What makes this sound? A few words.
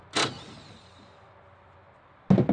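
hand saw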